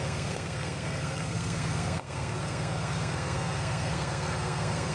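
Rock buggy's engine running steadily at low revs, a deep even rumble with a fast pulse as it crawls slowly over rocks, cut off for an instant about one and a half seconds in.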